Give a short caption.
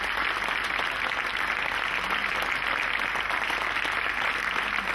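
Audience applauding: continuous, steady clapping from many hands.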